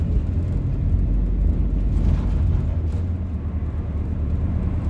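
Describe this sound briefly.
Cabin noise inside an Alexander Dennis Enviro400H hybrid double-decker bus on the move: a steady low rumble from the drivetrain and road.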